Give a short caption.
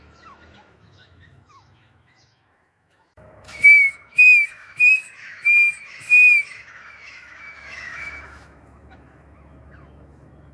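Grey francolin calling.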